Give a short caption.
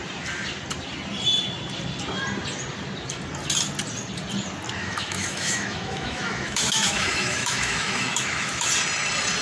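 Steel spoon clinking and scraping against a metal plate while rice is scooped and eaten, with scattered sharp clicks.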